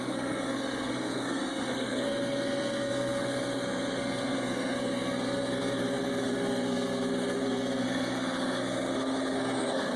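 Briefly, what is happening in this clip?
Distant vehicle engine running steadily, its pitch shifting a little now and then.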